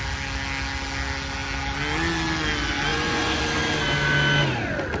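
Electric motor and 15x7 Xoar wooden propeller of an E-flite Carbon Cub SS 2.1m RC airplane, its whine stepping up and down in pitch as the throttle changes, then winding down in a falling glide near the end.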